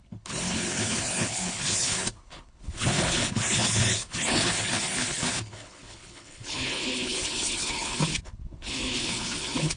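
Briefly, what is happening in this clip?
Cordless drill with a long twist bit boring a row of closely spaced holes through a wooden board to rough out slots.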